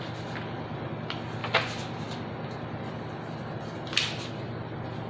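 Steady room noise with a low hum, broken by two brief sharp knocks or clicks, one nearly two seconds in and one about four seconds in.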